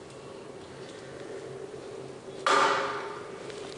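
One sharp metallic clank from a pec deck chest fly machine about two-thirds of the way in, ringing out and fading over about a second, over a faint steady hum.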